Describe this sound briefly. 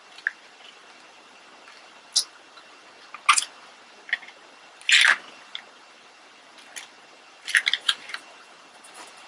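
Sheets of scrapbook paper handled on a cutting mat: scattered light taps and rustles.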